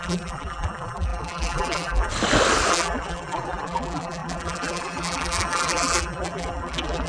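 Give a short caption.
Small sea waves lapping on a sandy shore.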